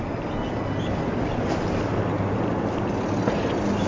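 City street ambience: a steady low hum of road traffic, growing slightly louder toward the end.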